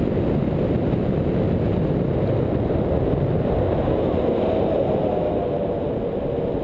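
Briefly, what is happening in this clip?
Wind from the airflow of a paraglider in flight rushing over the camera's microphone.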